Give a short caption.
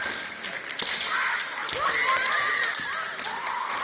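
Women's kendo bout: bamboo shinai clash and strike with several sharp cracks, along with stamping feet on a wooden floor. Between the cracks come drawn-out, wavering, high-pitched kiai shouts.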